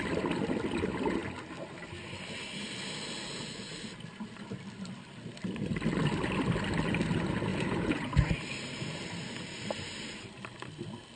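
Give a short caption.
Scuba diver breathing through a regulator underwater.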